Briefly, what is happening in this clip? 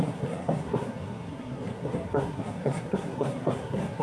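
Soft 10B graphite pencil scratching quick short strokes on drawing paper, sketching hair strands.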